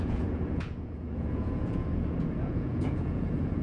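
A train running along the track: a steady low rumble, with two sharp clicks about two seconds apart.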